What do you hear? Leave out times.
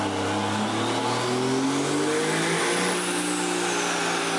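Cummins inline-six turbodiesel in a Ram pickup doing a dyno pull. The engine revs up under load through several gear changes, its pitch climbing and dropping back at each shift.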